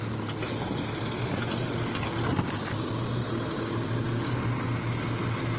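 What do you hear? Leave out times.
Diesel engine of an automated garbage truck running steadily at idle, with a few short air-brake hisses.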